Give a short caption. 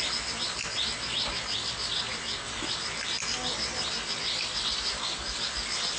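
Bamboo-forest insect chorus: a steady high whine and a fast pulsing, cricket-like trill that comes and goes, with short bird chirps scattered throughout.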